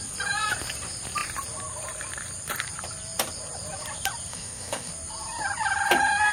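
Chickens clucking and calling: short calls at the start, then a longer, louder call from about five and a half seconds in. A few sharp clicks in between.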